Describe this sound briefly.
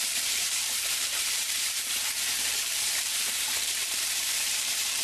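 Pork cutlets frying in hot oil in a pan: a steady, dense sizzle.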